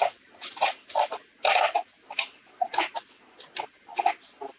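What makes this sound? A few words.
plastic packaging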